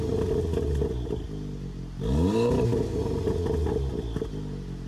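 SEAT Leon Cupra ST 300's turbocharged four-cylinder heard at the quad exhaust tips while stationary: a sharp rev about two seconds in that rises and falls back, with crackles and pops on the overrun, then settling to a steady idle near the end.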